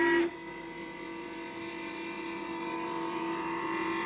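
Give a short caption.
CNC woodworking machine's spindle running with a steady whine while its cutter shapes the edge of a wooden workpiece.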